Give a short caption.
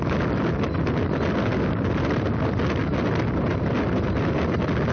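Wind rushing over the microphone at the open window of a moving vehicle, a loud steady noise with road and engine noise underneath.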